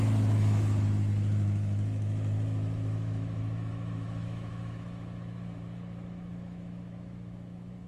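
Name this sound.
car engine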